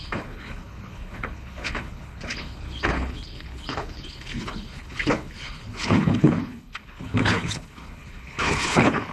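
Empty plastic crates knocking and clattering as they are handled and stacked into a truck bed: a string of separate knocks and thuds, the loudest in the second half.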